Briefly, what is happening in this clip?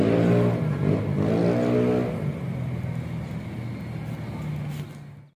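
A motor vehicle engine running nearby on the street.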